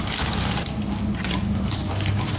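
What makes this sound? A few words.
aluminium foil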